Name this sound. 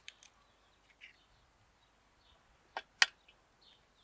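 rooster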